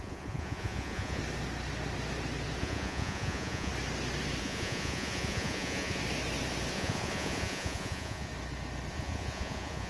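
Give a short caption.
Diesel launch tractor running steadily, with surf breaking.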